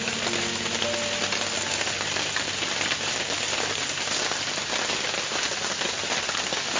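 Steady rain falling: an even hiss of many small drops that does not let up.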